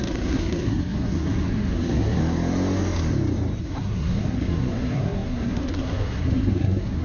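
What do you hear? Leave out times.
Quad bike (ATV) engine under load, revving up and falling back repeatedly as the throttle is worked over bumpy dirt trail.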